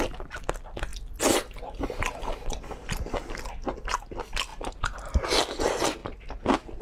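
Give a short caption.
Close-miked eating of a large tiger prawn: repeated crunches of the shell being bitten and chewed.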